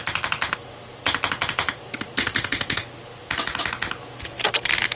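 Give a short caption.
Feker K75 mechanical keyboard with stock Feker Corgi linear switches and double-shot PBT keycaps being typed on.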